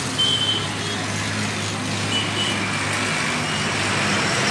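Tractor diesel engine running at a steady idle, a constant low hum that shifts slightly about three seconds in.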